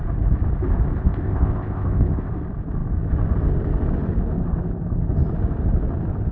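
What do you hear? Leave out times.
Steady low background rumble with a few faint clicks.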